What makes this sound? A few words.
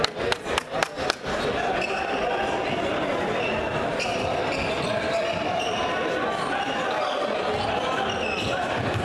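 basketball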